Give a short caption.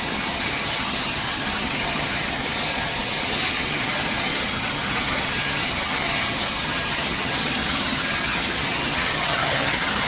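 A motorcycle burning.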